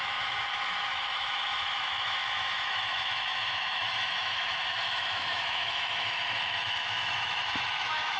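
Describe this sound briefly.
Howes sound decoder in a Bachmann OO gauge Class 150 diesel multiple unit model playing a recorded Class 150 diesel engine through its small speaker as the model pulls away, growing louder as it approaches.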